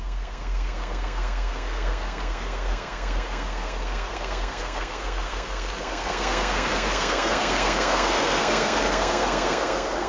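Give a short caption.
Water running and splashing over a rock cascade in a stream.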